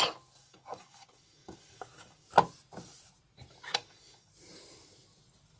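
A gramophone record being handled on the gramophone's platter and turned over: a string of scattered light knocks and rubs at irregular intervals, the loudest about two and a half seconds in, then a faint rustle.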